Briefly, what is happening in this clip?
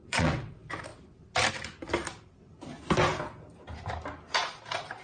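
Hands handling a plastic toy remote-control tank and its cardboard box: scattered clicks, knocks and rattles of hard plastic.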